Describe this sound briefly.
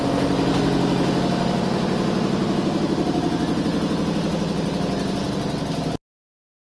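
Small generator engine running steadily at idle.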